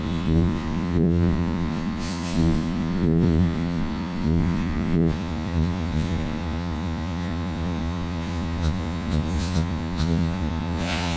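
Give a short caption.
Laser cleaning machine running with a steady hum.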